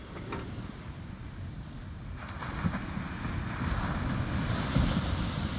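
Small waves breaking and washing up a sandy beach, with wind rumbling on the microphone. The wash swells about two seconds in, is loudest around four and a half seconds in, then eases off.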